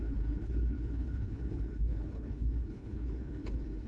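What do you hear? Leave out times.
Automated airport people-mover train running along its elevated guideway: a steady low rumble.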